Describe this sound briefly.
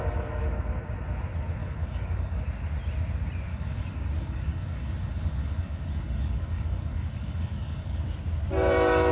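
Horn of an approaching CSX freight locomotive, CSXT 3126.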